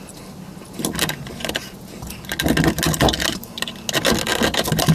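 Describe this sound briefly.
Clicks, taps and rattles of a Nespresso CitiZ coffee machine's plastic housing and internal parts being handled and fitted back together, with tools set down on the workbench. The clicking comes in spells with short quiet gaps.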